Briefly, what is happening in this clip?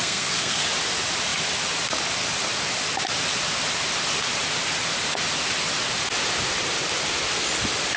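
Large knife cutting through raw chicken on a wooden chopping board, giving a handful of sharp, irregular knocks as the blade strikes the board. The knocks sit over a steady hiss of background noise.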